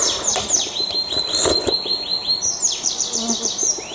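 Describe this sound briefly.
Songbirds singing.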